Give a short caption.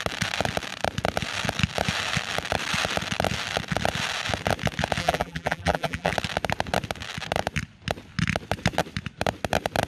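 Aerial fireworks firing in a rapid, dense barrage.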